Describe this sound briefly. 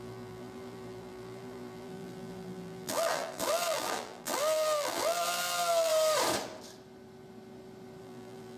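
Hand-held power drill run in several short trigger bursts, its pitch swooping up and down.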